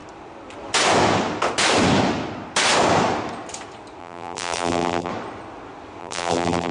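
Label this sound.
shotgun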